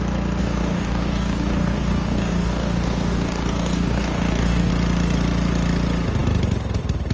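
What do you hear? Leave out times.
Murray riding mower's 14.5 hp OHV engine running: it idles.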